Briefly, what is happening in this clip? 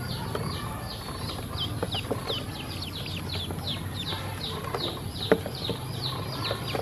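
A group of ducklings peeping almost without pause: many quick, high, short peeps.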